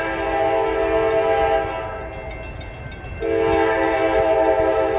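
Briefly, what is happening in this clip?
Approaching locomotive's air horn sounding a series of long blasts with short gaps, several tones at once, over a low rumble, getting a little louder as the train nears.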